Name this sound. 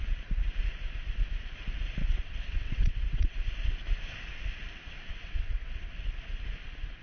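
wind noise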